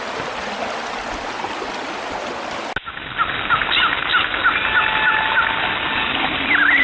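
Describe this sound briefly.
A shallow rocky creek's water running steadily.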